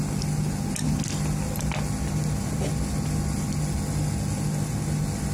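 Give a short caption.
Small tools, a soldering iron and a power-supply circuit board being handled on a workbench while a replacement fuse is fitted.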